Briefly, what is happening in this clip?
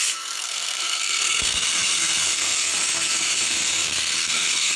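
Haimerdinger LB168 18 V brushless cordless angle grinder with a 125 mm cut-off disc running at speed and cutting into a metal tube: a loud, steady high whine over grinding noise.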